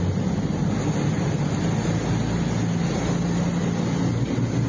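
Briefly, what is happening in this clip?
A ro-ro ferry's twin diesel engines running steadily over the rushing and churning of propeller wash alongside the hull as the ship pulls away from the pier.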